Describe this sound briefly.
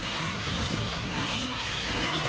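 Several 1/5-scale gas RC cars' small two-stroke engines racing, revving up and down over and over, their pitch rising and falling as they speed up and slow down around the track.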